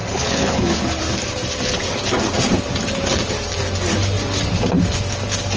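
Light rustling and pattering of Afghan hound puppies scampering through grass and dry fallen leaves, with faint, brief squeaky tones now and then and one sharp knock about four and a half seconds in.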